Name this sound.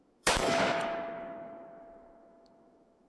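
pistol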